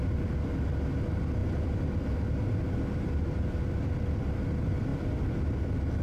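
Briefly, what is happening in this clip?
Cabin sound of an Orion VII third-generation CNG transit bus: its natural-gas engine idles steadily with a low rumble and a faint steady whine.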